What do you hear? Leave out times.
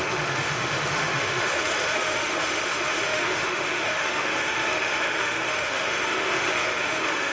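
Milling machine running with an end mill angle-milling a steel jig part held in a vise: a steady, loud machining noise.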